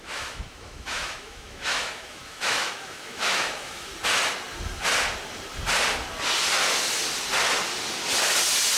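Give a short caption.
JNR Class C11 steam tank locomotive pulling away.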